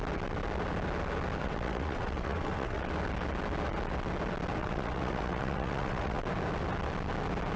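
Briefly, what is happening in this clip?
1930 Ford Model A four-cylinder flathead engine running steadily at road speed, heard loud from inside the cab while driving, on a newly fitted FSI distributor.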